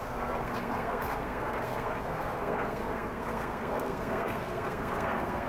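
Steady outdoor background noise, a broad even rumble with a faint hum underneath and no clear single event.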